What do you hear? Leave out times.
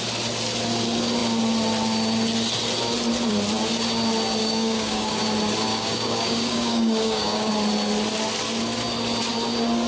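Upright bagless vacuum cleaner running steadily as it is pushed over carpet and a rug.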